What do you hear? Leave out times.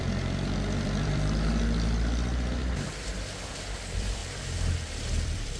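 Engine of a Philippine-style jeep running as it drives along a rough dirt road, a steady low drone.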